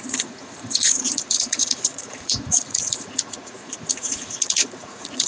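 Wrapping paper crinkling and rustling in irregular little crackles as small hands unwrap a small paper-wrapped gift.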